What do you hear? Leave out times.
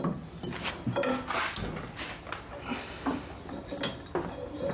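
Irregular light clicks, knocks and rubbing as a rubber deck belt is fed by hand around the pulleys and idlers of a zero-turn mower's steel cutting deck.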